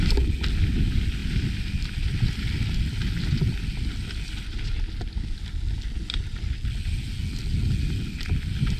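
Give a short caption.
Mountain bike descending a dirt singletrack: a steady low rumble of tyres on the trail mixed with wind buffeting the mic, broken by scattered sharp clicks and rattles from the bike.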